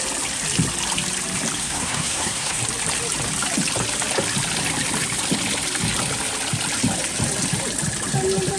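Water running steadily from a decorative artificial-rock waterfall into its pool, an even splashing trickle.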